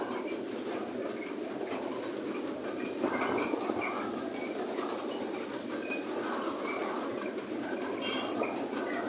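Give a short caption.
A loaded freight train's flat wagons rolling past with a steady rumble and clatter of wheels over the rails.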